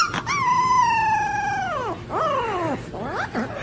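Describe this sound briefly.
Puppy howling.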